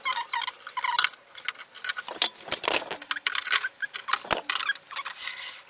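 Pencil scratching lines onto a pine board, drawn along a square in a quick series of short scratchy strokes with a few squeaks.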